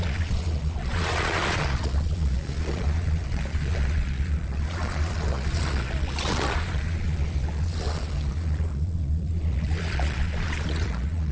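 Sea waves washing onto a sand beach, with a fresh surge of hissing wash about every four to five seconds. A steady low rumble of wind on the microphone lies underneath.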